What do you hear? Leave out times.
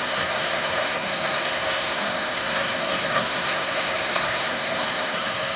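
Milling machine spindle starting abruptly and running with a steady whine while its cutter machines a brass sphere held in a fixture.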